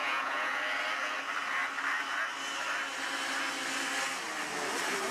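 Two racing snowmobile engines running hard at high revs as the sleds accelerate up a snow slope, a loud, steady engine whine.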